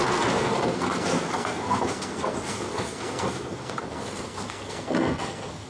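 Bowling-hall din: balls rolling down the lanes in a steady rumble, with the clatter of pins and pinsetter machinery. Two sharp knocks come near the end.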